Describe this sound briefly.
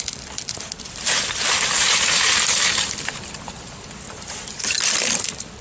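Wood embers crackling in a clay fireplace, with scattered sharp pops.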